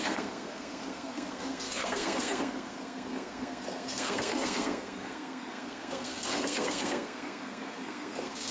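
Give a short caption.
Corrugated box partition assembly machine running through its cycle.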